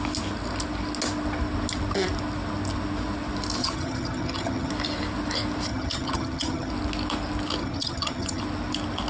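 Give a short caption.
Close-miked chewing and biting on gravy-coated chicken feet, with scattered sharp crunches and clicks from the small bones, over a faint steady hum.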